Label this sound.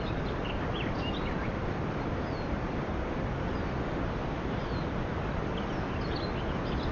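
ambience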